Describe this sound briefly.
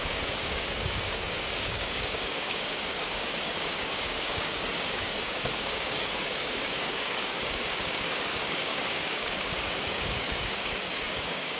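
Steady heavy rain falling, an even, unbroken hiss.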